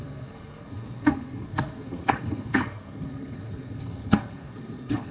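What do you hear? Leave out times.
Kitchen knife cutting onions on a wooden cutting board.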